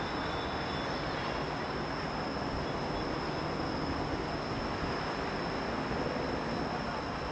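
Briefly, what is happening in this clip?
Steady distant city and harbour hum with no distinct events, and a thin steady high whine running through it.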